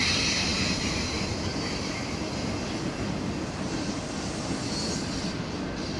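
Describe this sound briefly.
Freight train rolling past, steel wheels on rail running with a steady rumble and a wavering high-pitched squeal.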